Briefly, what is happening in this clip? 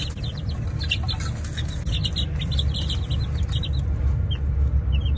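Baby chicks peeping: many short, high, falling chirps repeating throughout.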